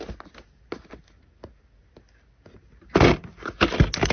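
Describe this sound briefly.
White plastic VHS clamshell case being handled and snapped open.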